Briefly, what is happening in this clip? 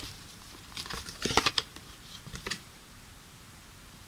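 A deck of oracle cards being shuffled by hand: a quick run of faint papery flicks and rustles, and a card laid down on the table.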